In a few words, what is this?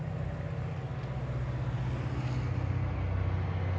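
train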